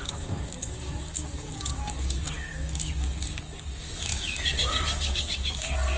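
Dried maize kernels being rubbed off the cob by hand, a faint, irregular scatter of small clicks as kernels break loose and drop onto the pile. A short animal call sounds right at the start and again about four seconds in.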